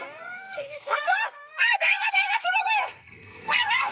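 A dog whining in a run of short, high cries that rise and fall in pitch, with a brief pause and one last cry near the end.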